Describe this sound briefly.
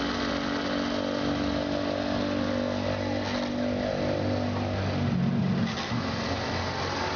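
Small 94 cc two-stroke chainsaw engine (a Russian Druzhba-4 Elektron) driving a homemade kart, running steadily with its pitch rising and falling as the throttle is opened and eased off.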